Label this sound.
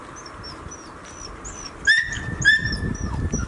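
dog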